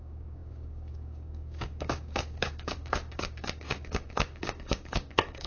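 Tarot deck being shuffled by hand: a run of quick card slaps, about four a second, starting about two seconds in and stopping shortly before the end.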